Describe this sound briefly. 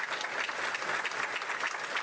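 Audience applauding.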